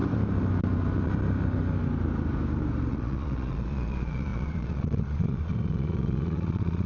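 Triumph Street Scrambler's 900 cc parallel-twin engine pulling hard under acceleration, heard from the rider's seat, with a short break in the engine note about five seconds in.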